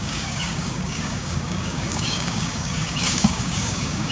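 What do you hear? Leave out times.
Outdoor ambience: a steady background hum with faint, short high-pitched chirps scattered through it.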